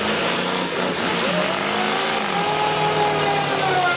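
Diesel pickup truck doing a burnout: the engine revving hard with its rear tyres spinning. The sound cuts in abruptly, and the engine pitch climbs over the first couple of seconds, then holds high.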